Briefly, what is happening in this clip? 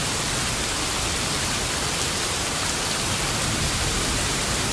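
Steady rain falling and splashing, an even hiss.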